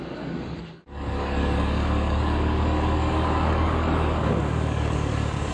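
Roadside traffic noise with vehicle engines. After a sudden cut about a second in, a motorcycle's engine runs steadily as it rides along a town street.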